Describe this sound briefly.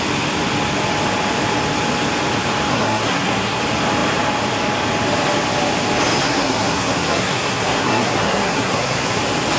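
Steel rolling mill for rebar running: a continuous mechanical din from the rolling stands and roller tables.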